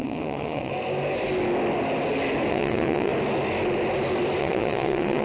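Stock Car Brasil race cars passing one after another at racing speed, engines running at high revs. The engine sound grows louder about a second in as cars come by close.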